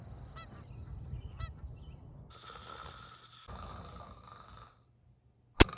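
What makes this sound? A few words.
geese; snoring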